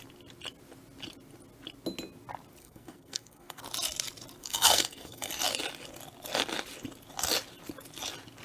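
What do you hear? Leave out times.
Close-miked chewing of chewy rice cakes in rose cream sauce.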